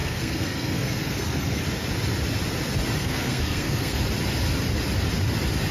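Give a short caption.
A long train of empty steel sugarcane bins rolling past on 2 ft narrow-gauge cane railway track, a steady noise of steel wheels running on the rails.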